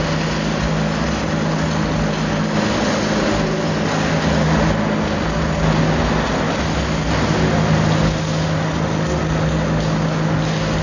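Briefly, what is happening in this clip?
Continuous metal-fabrication shop noise: a steady low machine drone with a hiss over it.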